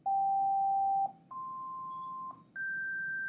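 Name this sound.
test tone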